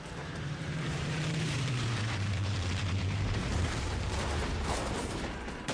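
Drone of a formation of WWII propeller warplanes passing overhead, a low engine hum that drops in pitch as they go over, with a rumbling noise around it.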